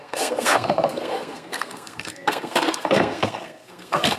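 Foil-wrapped trading card packs crinkling and being handled, with a few light knocks as packs are set down on the table, in irregular bursts.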